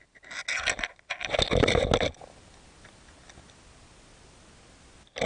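Scraping and rubbing noises picked up by an underwater camera on a rocky riverbed, in two scratchy spells: one about half a second in lasting a couple of seconds, another starting near the end.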